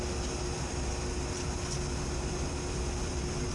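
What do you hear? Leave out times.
Steady low rumble with a constant hum from rooftop machinery running.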